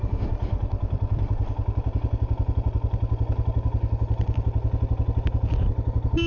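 Motorcycle engine running at low speed with an even, steady pulse as the bike rolls slowly over a dirt track. Near the end a short two-part tone, like a horn beep, sounds briefly.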